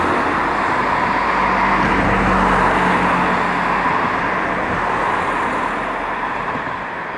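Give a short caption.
Road traffic.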